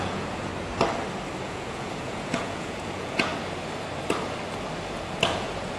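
Steady rush of river water with seven sharp ticks spaced unevenly about a second apart.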